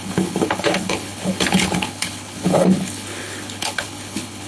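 Plastic clicks and knocks from handling a mains plug and pushing it into a plug-in power meter, then pressing the meter's buttons. There is a string of sharp clicks with a louder knock about three seconds in.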